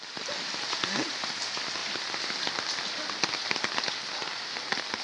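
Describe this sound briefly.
Heavy rain falling onto a flooded street and into standing floodwater: a dense, steady hiss full of small sharp ticks from the drops.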